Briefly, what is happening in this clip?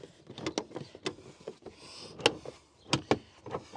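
Plastic rear side trim panel of an Audi TT Mk1 being pressed and worked into place by hand: a run of irregular sharp clicks and knocks, with plastic rustling and creaking between them.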